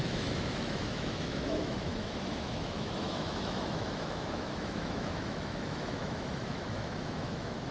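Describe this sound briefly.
Ocean surf: waves breaking and washing in over a sea wall, a steady rushing that swells a little with each wave.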